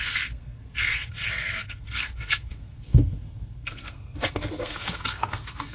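Cardstock pieces rustling and rubbing as they are handled and pressed together by hand, in short strokes about a second apart, with a single light knock a little after three seconds in.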